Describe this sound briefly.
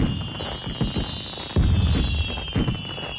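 Fireworks going off: a quick, uneven run of bangs with low booming tails, under several overlapping high whistles that slowly fall in pitch.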